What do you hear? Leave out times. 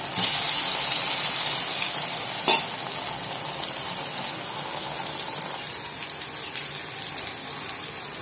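Rice-flour-coated yam pieces deep-frying in hot oil in a kadai: a steady sizzle with fine crackling.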